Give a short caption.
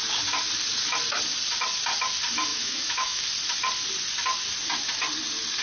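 Shrimp and sausage skewers sizzling faintly on the ridged plate of an All-Clad electric grill: a steady hiss with scattered pops and crackles.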